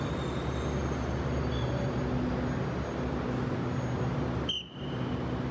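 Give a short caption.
Steady rumble of a train.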